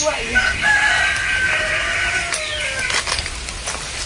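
A bird's long drawn-out call, held for about two seconds and falling slightly at the end, with a brief voice at the start.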